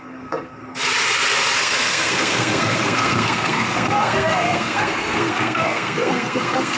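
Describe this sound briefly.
Water poured onto rice and bay leaves frying in a hot pot.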